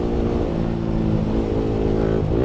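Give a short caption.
Sport motorcycle engine running steadily at cruising speed, heard from on board the bike.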